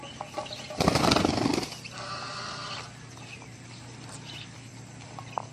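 A parrot's wings flapping in a short loud burst about a second in, followed by a parrot call lasting about a second.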